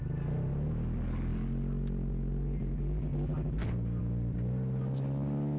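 Car engine revving up as the car accelerates, heard loud from inside the cabin, climbing in pitch in two stretches.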